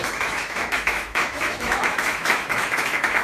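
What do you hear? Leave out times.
Audience applause, many hands clapping, starting a moment in and keeping up steadily.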